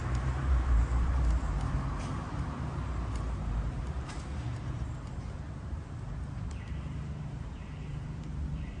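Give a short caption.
Road traffic.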